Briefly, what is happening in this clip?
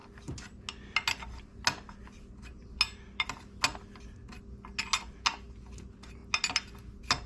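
Sharp metallic clicks and clinks, one to three at a time and irregularly spaced, from a 7/8-inch wrench tightening the locknut on a Harley-Davidson Sportster's primary chain tensioner adjuster.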